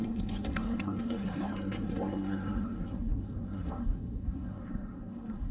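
Steady low motor hum holding two even tones, with scattered faint clicks over it.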